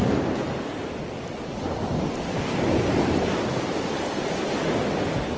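Surf washing onto a sandy beach: a steady rush of breaking waves that swells and ebbs.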